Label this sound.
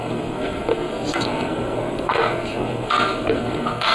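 capsules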